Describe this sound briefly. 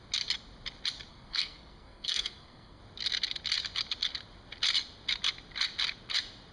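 A deer-hunting rattle bag kneaded between the hands: bursts of sharp, dry clicking and clattering in irregular clusters. It imitates bucks rubbing and sparring their antlers, worked gently as early-season rattling.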